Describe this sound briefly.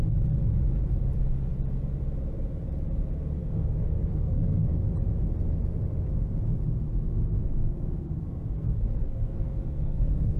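Cabin sound of a 2004 Opel Vivaro van on the move: its 1.9 CDTI 100 hp four-cylinder turbodiesel droning under load, with road rumble. The engine note rises and falls a little with speed.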